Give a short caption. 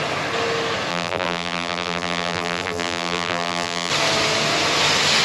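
Diesel engine of a heavy land-clearing machine running steadily under load.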